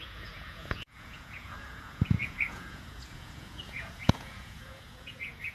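Small birds chirping in short, scattered calls. A low double thump a little after two seconds and a sharp click a little after four seconds are the loudest sounds.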